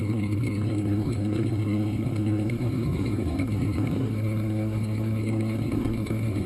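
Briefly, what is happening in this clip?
Motorcycle engine running steadily at a slow parade pace, heard close up from the bike the camera is mounted on.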